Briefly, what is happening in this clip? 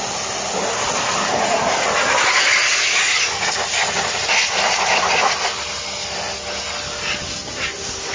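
Pressure washer jetting water onto a car's bodywork.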